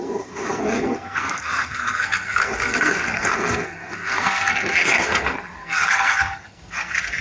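Hedgehog hissing and huffing in repeated noisy bouts of a second or two.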